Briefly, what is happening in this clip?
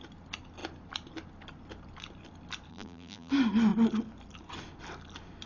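A person chewing food close to the microphone: many small, irregular mouth clicks and crunches.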